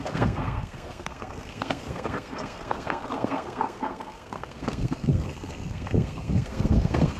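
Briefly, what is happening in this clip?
Mondraker Summum downhill mountain bike riding down a dirt forest trail: tyres on dirt, with the bike rattling in many short sharp clicks and knocks.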